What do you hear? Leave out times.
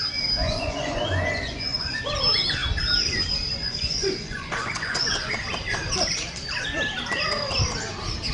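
Caged white-rumped shamas (murai batu) singing in competition: a dense chorus of overlapping whistles and chirps.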